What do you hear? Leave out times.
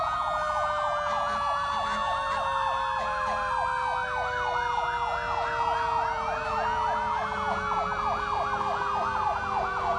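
Several fire truck sirens sounding at once, overlapping fast yelping warbles and slow wails. One siren winds slowly down in pitch across the whole stretch.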